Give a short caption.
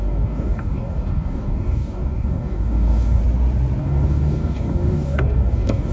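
Car engine and road noise heard from inside the cabin while driving, a steady low rumble.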